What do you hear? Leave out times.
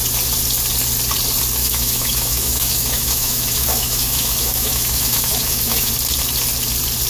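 Beef pieces frying in oil in a cast iron skillet: a steady sizzle.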